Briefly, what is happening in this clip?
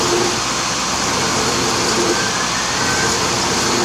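Vertical milling machine running.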